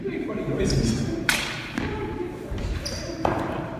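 Training weapons striking each other during sparring: two sharp clacks about two seconds apart, the first the loudest, echoing in a large hall.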